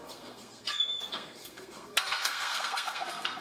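Iron weight plates on a loaded barbell clinking and rattling during a set of high-bar back squats: a sharp metallic clink with a brief ring about half a second in, then a longer clatter from a little past halfway, over a low murmur of background voices.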